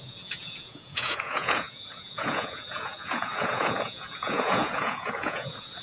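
A black plastic tent sheet rustles and crinkles as it is pulled open and spread out, from about two and a half seconds on. Before that come a few light clicks and a sharp knock about a second in as tent poles are handled. A steady, high chirring of night insects runs underneath.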